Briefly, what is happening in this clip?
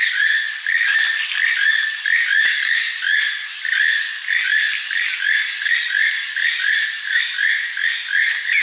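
Keel-billed toucan calling.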